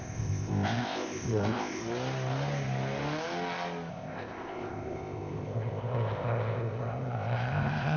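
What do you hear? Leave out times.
Off-road vehicle engine revving up and down repeatedly under load.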